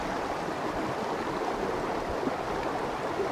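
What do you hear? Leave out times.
Shallow stream running over rocks: a steady rushing of water.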